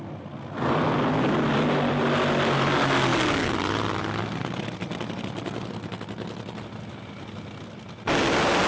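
Top Fuel dragsters' supercharged nitromethane V8 engines at the start line: the engines jump to a hard rev about half a second in, then ease off with falling pitch. Near the end the sound abruptly steps up much louder as the cars go to full throttle.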